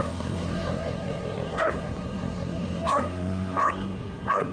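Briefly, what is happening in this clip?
Appenzeller Sennenhund barking.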